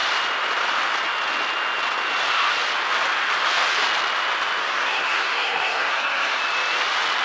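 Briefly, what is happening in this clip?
Bixler 1.1 RC foam glider's electric motor and pusher propeller, heard from its onboard camera: a steady high whine that steps up and down in pitch several times as the throttle changes, over loud wind rush.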